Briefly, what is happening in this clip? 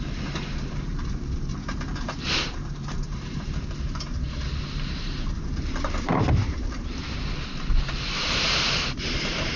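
Food being handled and cooked: crinkling and scattered clicks and knocks over a low steady hum.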